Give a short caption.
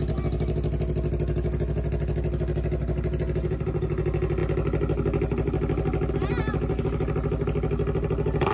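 Kawasaki Ninja 400's parallel-twin engine running steadily, with its exhaust blowing through a short, hollow section of papaya trunk held over the muffler outlet.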